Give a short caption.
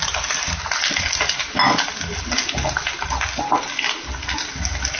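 Mashed potato frying in a little oil in a pan with a steady light sizzle, stirred with a wooden spatula that scrapes and knocks against the pan now and then.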